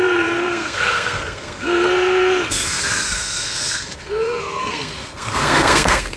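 A man groaning in pain and strain: three short, wavering moans, then a loud, harsh, breathy gasp near the end.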